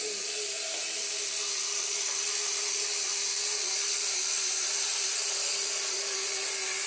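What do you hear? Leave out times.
Small electric motors and gearing of an automatic model excavator and field-railway train.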